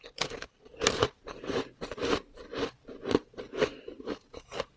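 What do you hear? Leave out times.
Close-miked crunching of blue-coloured soft shaved ice being bitten and chewed: a dense, uneven run of crisp crunches, with several louder bites scattered through.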